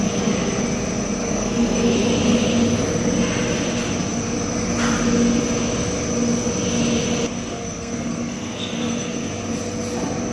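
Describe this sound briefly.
Soda-cracker production line machinery running: dough sheeting and laminating rollers and conveyor belts, a steady mechanical hum with a constant high whine and a few light clicks.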